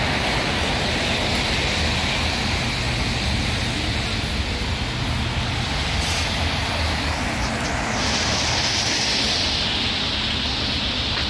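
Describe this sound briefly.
City street traffic on wet pavement.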